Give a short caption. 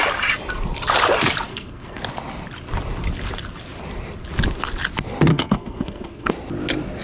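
Water sloshing and splashing, with scattered irregular knocks and clicks.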